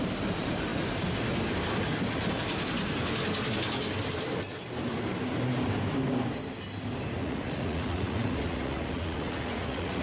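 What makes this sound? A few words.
freight train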